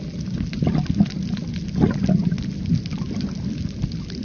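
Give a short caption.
Muffled underwater ambience picked up by a submerged camera over a coral reef: a steady low rumble of moving water, with scattered faint clicks.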